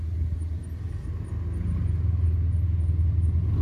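Motor vehicle engine running with a steady low rumble that slowly grows louder.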